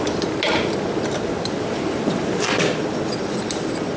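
A few light clicks and knocks of metal parts as a Briggs & Stratton engine's tank-mounted carburetor is worked loose and lifted out of its fuel tank. The sharpest click comes a little over half a second in.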